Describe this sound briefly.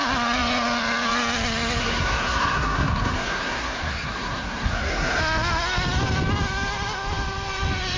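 Nitro RC monster truck's small glow-fuel two-stroke engine revving up and down as the truck drives over dirt and climbs a steep hill, its pitch rising and falling with the throttle.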